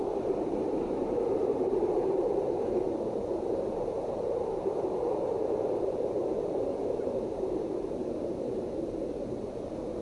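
A twin-engine business jet rolling out after landing, heard from a distance as a steady rushing jet roar. It swells about one and a half seconds in and slowly fades as the aircraft slows down the runway.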